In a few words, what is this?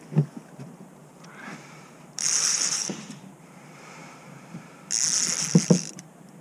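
fishing reel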